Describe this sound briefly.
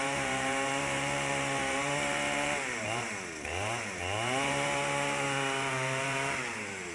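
Two-stroke chainsaw cutting through a log at high revs.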